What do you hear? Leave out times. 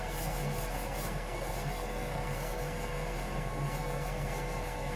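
Hand sanding of the engine-room bilge ahead of topcoat: irregular scratchy rubbing strokes that come in bursts. Under them runs the steady hum of engine-room machinery, with a constant tone.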